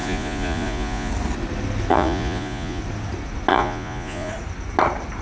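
Three sharp knocks about a second and a half apart: a cricket bat being tapped on the hard pitch at the crease.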